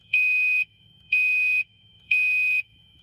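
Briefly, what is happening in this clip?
Home smoke alarms sounding the three-beep evacuation pattern.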